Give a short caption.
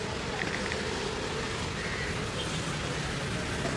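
Steady road traffic noise from the surrounding city streets.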